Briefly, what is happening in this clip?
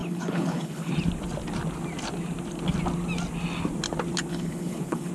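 Boat motor running with a steady low hum, while seabirds give many short, high chirping calls and a few light clicks sound.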